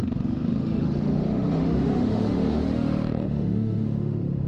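Royal Enfield Bullet 350's single-cylinder engine through an aftermarket SC Project exhaust, accelerating hard and riding away with a loud exhaust note; the note changes abruptly about three and a half seconds in.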